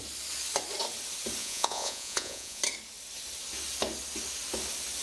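Pounded dried-chili and herb paste sizzling in hot oil in a metal wok, stirred with a metal spatula that scrapes and clinks against the pan about twice a second, unevenly.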